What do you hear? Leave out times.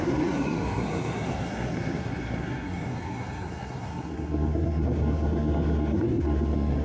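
Crawler bulldozer's diesel engine working, with the clatter of its steel tracks as it pushes and climbs through dirt.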